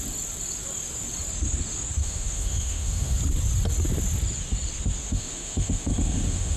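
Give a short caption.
Steady, high-pitched chorus of insects.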